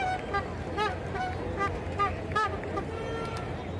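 Baseball stadium crowd: a steady hubbub from the stands with a rhythmic run of short, pitched calls from the fans, about two a second, and a longer held call near the end.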